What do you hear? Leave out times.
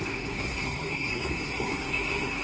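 Automatic bottle capping machine and its conveyors running, a steady mechanical hum with a thin, steady high whine.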